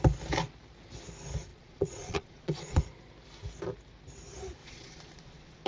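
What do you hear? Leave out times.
Miniature squeegee dragged in repeated strokes across a water-soaked miniature wool rug, a wet scraping and rasping that pushes dirty water off the pile. A few sharp clicks come in among the strokes.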